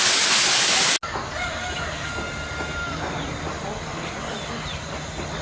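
Steady rush of water noise that cuts off abruptly about half a second in, followed by quieter outdoor ambience in which a rooster crows faintly.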